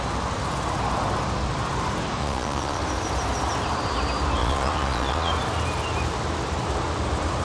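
Outdoor nature ambience: a steady soft hiss with a low rumble underneath, and a few faint, high bird chirps in the middle.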